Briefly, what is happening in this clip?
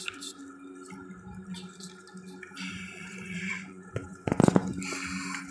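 Wooden sticks and a plastic toy dump truck being handled: scattered light clicks and knocks of wood on wood and plastic.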